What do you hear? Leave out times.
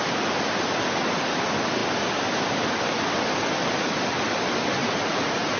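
Steady, even rushing noise like running water or hiss.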